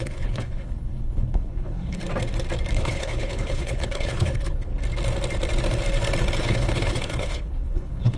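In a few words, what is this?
sewing machine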